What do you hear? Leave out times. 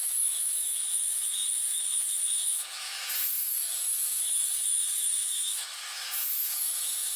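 Drill press drilling through a metal block.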